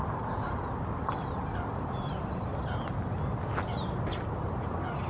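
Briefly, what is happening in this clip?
A heavy spod rod swishing through a cast as a Spomb bait rocket is launched out over the lake.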